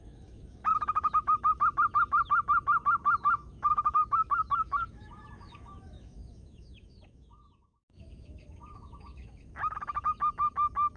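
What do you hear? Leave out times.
Female zebra dove (perkutut) calling for a male to mate.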